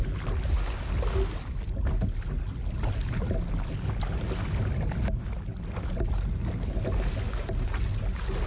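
Double-bladed kayak paddle stroking through choppy sea water, with repeated splashes and waves slapping the plastic hull, under a heavy wind rumble on the microphone.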